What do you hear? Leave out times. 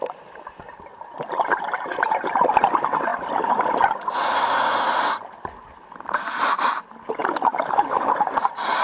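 Scuba diver breathing through a regulator underwater.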